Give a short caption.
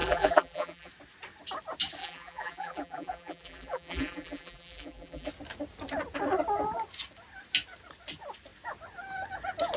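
Silkie chickens clucking in runs of quick, short notes, with quieter pauses between the runs.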